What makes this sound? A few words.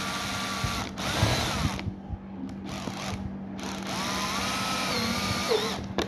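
cordless drill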